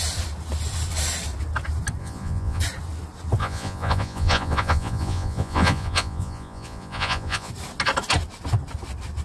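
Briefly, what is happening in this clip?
Scattered metallic knocks and clinks of hands working the front wheel hub and steering knuckle while a new front driveshaft is fitted.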